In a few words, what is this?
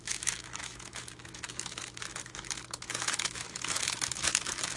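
plastic and paper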